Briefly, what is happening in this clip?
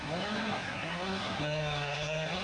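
Sumitomo SH240 log loader's diesel engine and hydraulics working under load as it swings and lifts logs with its grapple, the pitch rising and falling over and over.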